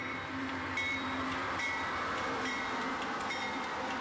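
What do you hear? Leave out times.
Union Pacific passenger cars rolling slowly along the track, steel wheels clicking over the rail joints, with short high-pitched squeaks repeating throughout.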